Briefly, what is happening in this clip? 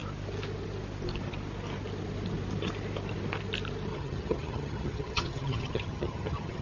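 Close-miked chewing and wet mouth smacks of a person eating roasted chicken pulled by hand, with small scattered clicks over a steady low hum.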